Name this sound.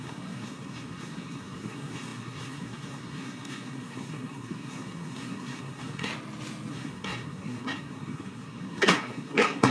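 cookware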